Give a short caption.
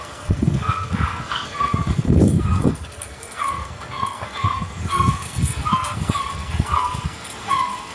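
A small dog yapping over and over.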